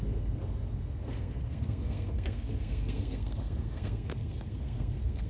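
Jan Shatabdi Express passenger train running: a steady low rumble of the coaches on the track, with faint scattered clicks.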